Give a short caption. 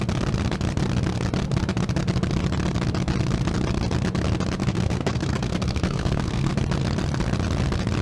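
Top Fuel dragster's nitromethane-burning V8 idling loud and steady, with no revving.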